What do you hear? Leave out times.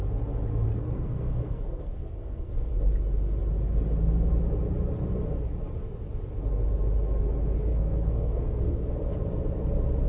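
Neoplan Tourliner coach heard from inside the passenger cabin while under way: a steady low engine and road rumble.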